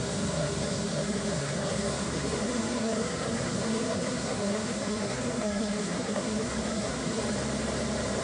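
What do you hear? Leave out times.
Diamond DA40's four-cylinder Lycoming IO-360 engine and propeller, heard inside the cockpit in flight: a loud, steady drone. The low hum shifts slightly a few times.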